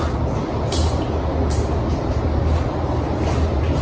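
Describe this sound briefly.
A steady low hum, with scattered light clicks of a dog's claws on a tile floor as it walks.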